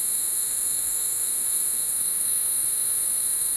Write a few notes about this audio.
Cicadas, The sound of water, Sony PCM D50